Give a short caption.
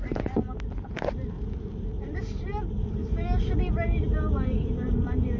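Low, steady road rumble inside a moving car's cabin, with voices heard over it at intervals.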